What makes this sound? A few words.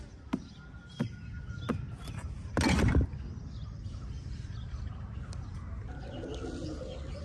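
bird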